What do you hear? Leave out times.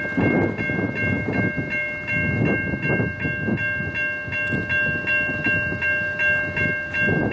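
Level crossing bells ring steadily while a diesel freight train approaches.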